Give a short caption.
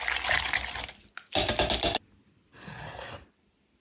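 Wire whisk beating eggs in a ceramic bowl.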